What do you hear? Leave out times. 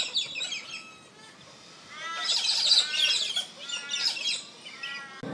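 A flock of galahs calling from a tree.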